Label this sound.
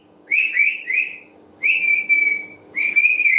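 parrot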